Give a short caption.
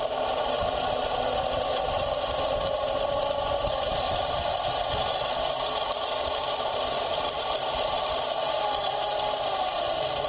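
Small engine on motorized off-road skates running under way, its pitch slowly rising and falling.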